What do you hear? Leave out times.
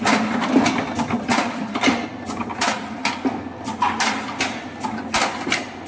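Automatic cylindrical lithium-cell sorting machine running while barcode-scanning and sorting cells.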